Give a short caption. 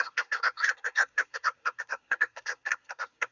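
Chukar partridge calling.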